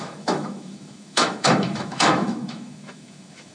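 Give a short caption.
Steel drawer runners being hooked into the slots of a sheet-steel filing cabinet's side panels: a series of sharp metal clanks and knocks in three bunches.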